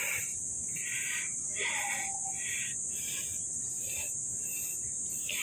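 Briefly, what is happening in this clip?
Steady high-pitched insect drone, like crickets.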